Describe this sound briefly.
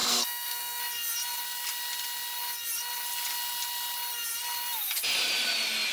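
Table saw with a crosscut sled cutting laminated plywood blocks. It opens with a few light taps and clicks as the wood is handled.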